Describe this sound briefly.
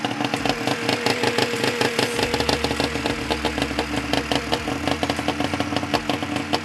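Arctic Cat M8 snowmobile's 800 cc two-stroke twin running steadily, going again after water was cleared out of the swamped engine.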